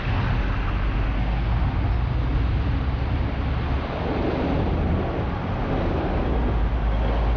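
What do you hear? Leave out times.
Hong Kong double-decker tram running along its rails, a steady low rumble from its steel wheels and running gear, with street traffic around it.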